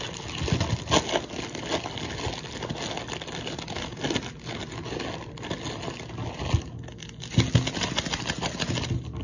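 Plastic wrapper of an instant ramen noodle pack crinkling and crackling irregularly as it is pulled open by hand, busiest near the end.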